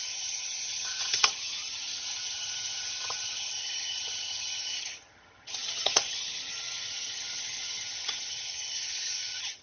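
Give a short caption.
Pen-style electric precision screwdriver whirring as it backs out a laptop's internal screws.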